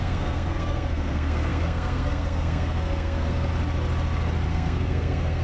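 UTB 445 tractor's diesel engine running steadily, heard from inside the cab, with a strong low hum, as the tractor works the field with its rotary tiller.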